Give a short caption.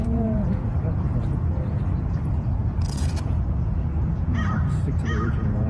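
Birds calling.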